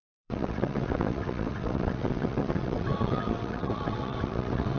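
Steady road and wind noise of a car driving at highway speed, picked up by a dashcam inside the car: a dense low rumble that starts abruptly about half a second in.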